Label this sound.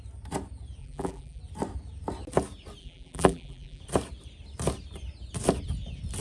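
knife chopping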